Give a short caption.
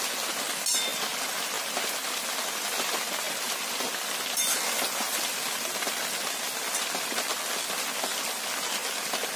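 Chicken and tomatoes simmering in their own juice in a hot metal kadai, a steady sizzling hiss.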